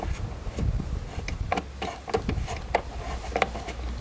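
Screwdriver turning out a tail-light retaining screw: a few light, irregular clicks of metal on the screw and plastic, over a low steady background rumble.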